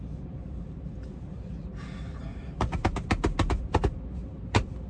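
A quick run of sharp clicks and clacks from about three seconds in, then two louder single knocks near the end, as camp cooking gear is handled. A steady low rumble sits underneath throughout.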